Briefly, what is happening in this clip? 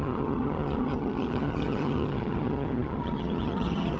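Electric RiMO go-kart motor whining steadily over a low rumble.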